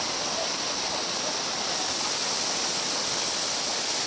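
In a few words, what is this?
waterfall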